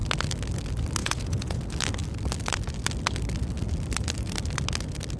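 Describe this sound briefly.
Fire crackling: irregular sharp pops over a steady low rumble.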